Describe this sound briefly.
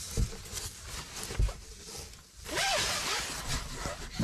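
Unpacking by hand: cardboard box flaps and cloth wrapping rustling and scraping, with irregular bumps and knocks as seat cushions are handled and lifted out.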